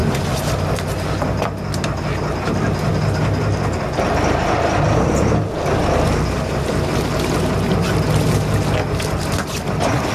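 Sportfishing boat's engine running steadily with a low hum, with water splashing beside the hull.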